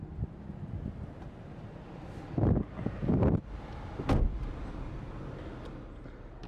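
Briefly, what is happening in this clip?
Thumps and knocks from a Jeep Wrangler's doors and body being handled, over steady outdoor background noise.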